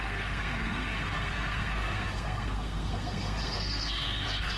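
Outdoor background: a steady low rumble with faint distant voices, and a quick run of high chirps near the end.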